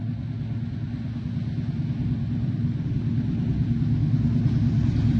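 Diesel locomotive hauling a passenger train at speed, its engine rumble growing steadily louder as it approaches. The sound cuts in suddenly just after the start.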